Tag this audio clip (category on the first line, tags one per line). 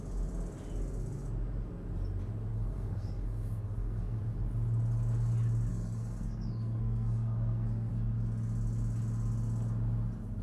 Soundscapes > Indoors
biennale
bird
birds
drone
exhibition
field-recording
low-frequency
metal
metallic
museum
nature
rumbling
spring